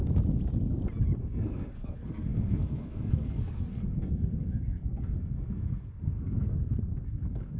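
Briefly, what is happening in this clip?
Wind buffeting the microphone and water slapping against the hull of a drifting jet ski, with seabirds calling from a nearby feeding flock.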